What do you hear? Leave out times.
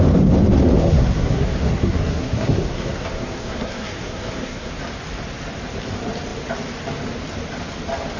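Steady rain with repeated rolls of thunder.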